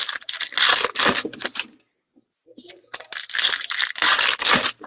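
Foil trading-card pack wrappers being torn open and crinkled by hand, in two bursts of tearing and crackling about three seconds apart.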